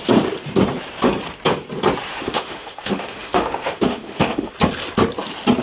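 Footsteps on a concrete floor, a steady walking rhythm of about two sharp steps a second.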